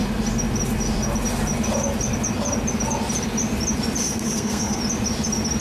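Cricket chirping steadily, a few short high chirps a second, over a low steady hum.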